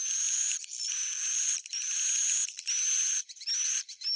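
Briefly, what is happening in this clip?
Recorded swiftlet roosting call ('suara inap'), a lure sound played in swiftlet houses to make the birds settle and stay.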